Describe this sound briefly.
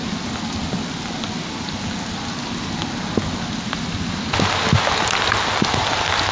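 Rain falling, with sharp single drops tapping close to the microphone.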